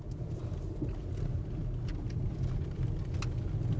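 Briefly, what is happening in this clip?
Car engine and road noise heard from inside the cabin while driving slowly on a village road.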